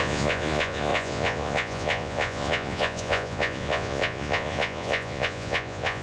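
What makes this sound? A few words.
boat engine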